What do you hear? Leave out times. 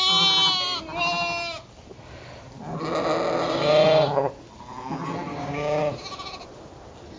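Sheep bleating, ewes and lambs: about five quavering calls one after another, some high-pitched and some lower.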